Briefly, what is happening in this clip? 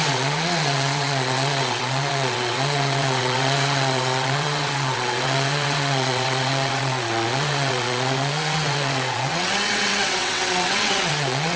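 Two-stroke chainsaw run hard at the trunk, its engine pitch repeatedly dropping and climbing back as the throttle is worked and the chain loads up in the wood.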